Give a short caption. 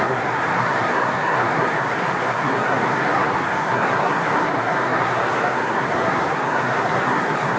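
Steady flight-deck noise of a KC-135 Stratotanker in flight: an even rush of airflow and engine noise with a faint low hum underneath, unchanging throughout.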